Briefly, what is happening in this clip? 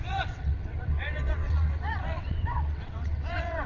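Several voices shouting short calls during a football match.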